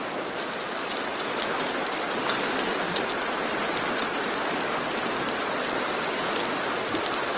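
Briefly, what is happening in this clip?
Steady rush of a fast river flowing over rocks.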